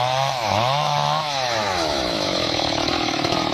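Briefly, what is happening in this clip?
Stihl MS 381 two-stroke chainsaw running at high revs while cutting into the base of a tree trunk.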